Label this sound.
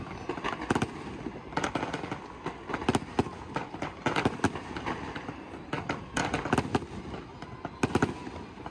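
fireworks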